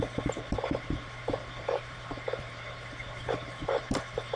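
Scattered soft clicks and ticks of a computer mouse being scrolled and clicked, with a couple of louder clicks about three-quarters of a second and four seconds in, over a steady low electrical hum.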